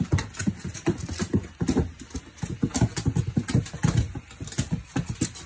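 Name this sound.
cat paws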